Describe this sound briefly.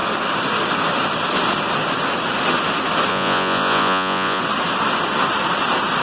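Steady rain: an even, unbroken hiss of rainfall that holds at the same level throughout.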